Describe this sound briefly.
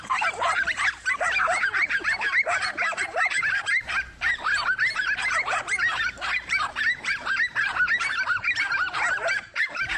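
Several dogs barking and yelping without pause, their barks overlapping into a constant din.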